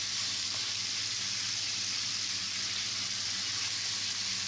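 Pieces of beef rib sizzling in hot oil in a frying pan as they are stir-fried, a steady even sizzle. A faint low hum runs underneath.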